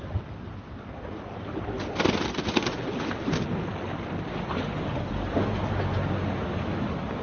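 Steady wash of small sea waves against shoreline rocks, with a burst of crackling and knocking about one and a half seconds in as the recording phone is picked up and handled.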